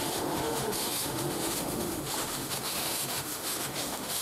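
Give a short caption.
Paper towel rubbing linseed oil into a wooden tool handle.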